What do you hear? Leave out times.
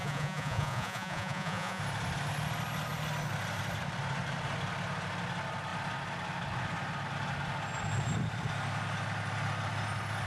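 Fire truck's Detroit Diesel engine pulling away and accelerating, its note rising and falling as it works through the gears.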